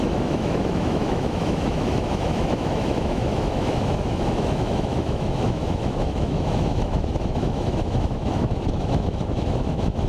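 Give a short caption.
Steady wind rush buffeting the microphone, over the road and engine noise of a Honda VFR800X Crossrunner motorcycle cruising at a constant speed.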